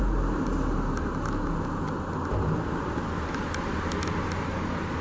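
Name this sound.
car engine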